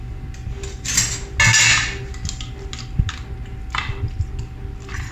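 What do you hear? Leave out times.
Kitchen bowls and utensils being handled.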